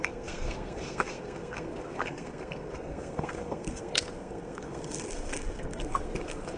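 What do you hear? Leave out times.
Close-miked chewing of a toasted sandwich, with small crunches.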